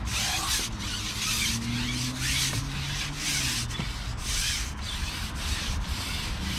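Carbon fishing pole being fed out hand over hand, its sections sliding through the angler's hands and over his arm and leg with a rhythmic rubbing swish, about two strokes a second.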